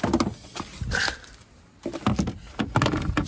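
A series of irregular knocks and thumps in a few short clusters, like gear being handled.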